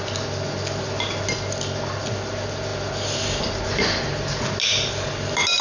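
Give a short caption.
Metal spoons and forks clinking and scraping against ceramic plates and a glass bowl during a meal, in irregular short clicks, over a steady low hum.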